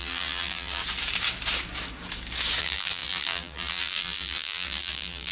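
Bubble wrap crinkling and crackling as hands unwrap it from a rod, in uneven spurts with brief pauses.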